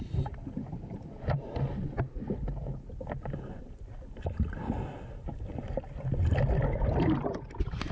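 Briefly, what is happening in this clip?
Scuba diver's regulator exhaust bubbles heard underwater through the camera housing, a bubbling rumble with crackle.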